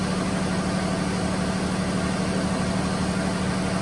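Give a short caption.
Diesel engine of a Wood-Mizer LT40 sawmill (Yanmar) running steadily.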